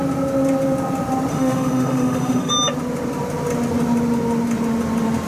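Inside the cab of a Rhaetian Railway Ge 6/6 II electric locomotive running downhill: a steady whine from its drive, several tones slowly falling in pitch, over the rumble of the running gear. A short high beep sounds about three seconds in.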